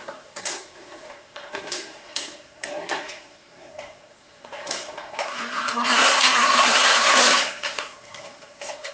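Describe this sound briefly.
Denim being handled and rustled.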